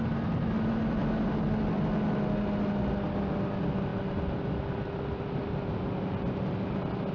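Motorcycle engine running at a steady cruising speed, heard with heavy wind rush on the bike-mounted microphone. The engine note dips slightly about one and a half seconds in.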